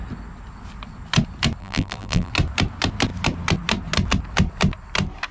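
Hand snips cutting through chicken wire: a fast, even run of some twenty sharp snips, about five a second, starting about one and a half seconds in.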